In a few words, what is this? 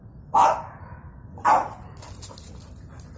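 dog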